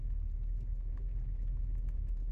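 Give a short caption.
Off-road jeep's engine running steadily under a low rumble, heard from inside the cabin, with the body knocking and rattling repeatedly as it drives over a rough, muddy track.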